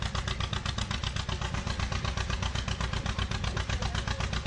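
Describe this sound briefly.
Farm tractor engine working hard under load as it pulls the weight sled, its exhaust beating in a fast, even rhythm.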